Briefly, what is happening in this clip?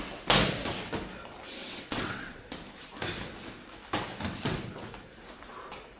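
Sparring boxers in a ring: irregular sharp thuds of gloved punches landing and feet moving on the ring canvas. There are about eight to ten hits.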